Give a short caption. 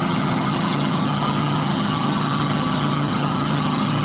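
Vari two-wheel tractor's engine running steadily as it pulls a tine cultivator through the soil of the bed.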